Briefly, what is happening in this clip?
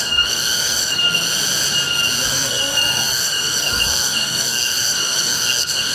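Cicadas calling.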